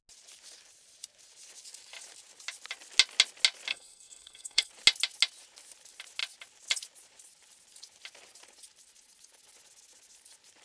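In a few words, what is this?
rag wiping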